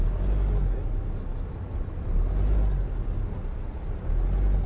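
Jeep Compass Trailhawk SUV driving over a dirt off-road track: a heavy low rumble that swells and fades every second or so, with wind buffeting the outside-mounted camera's microphone.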